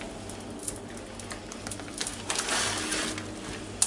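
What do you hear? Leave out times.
Plastic bag of grated cheese crinkling as it is handled and shaken over a dish.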